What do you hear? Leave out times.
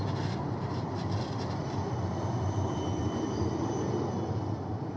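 Siemens Combino Plus light-rail tram running past close by, a steady rumble of steel wheels on rails.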